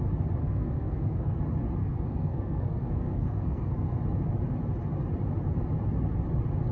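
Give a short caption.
Steady low rumble of a car driving at highway speed, heard from inside the cabin: tyre and engine noise on the road.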